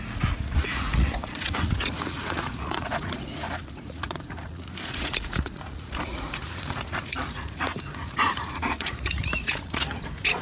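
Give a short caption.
German Shepherd dogs panting, with irregular scuffs and clicks of footsteps on rock and dry leaves.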